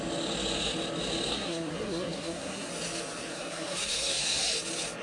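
Lathe running with a steady hum while sandpaper is held against a spinning foam blank. The sanding hiss swells and fades in strokes and drops away near the end.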